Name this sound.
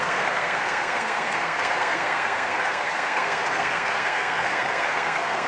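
audience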